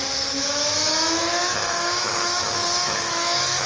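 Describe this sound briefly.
Nissan R32 Skyline doing a burnout: the engine is held at high revs while the rear tyres spin and screech.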